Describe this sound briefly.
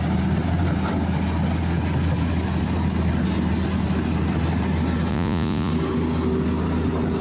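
Hitachi excavator's diesel engine running steadily under load as it digs and swings, with rocks and soil rattling into the dump truck's steel bed.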